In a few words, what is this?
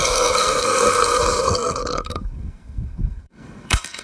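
burp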